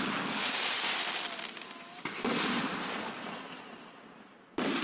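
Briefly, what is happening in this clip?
Fireworks bursting.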